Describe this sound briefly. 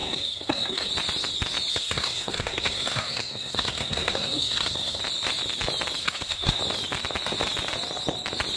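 Firecrackers and fireworks going off close by in rapid, irregular bangs and crackles.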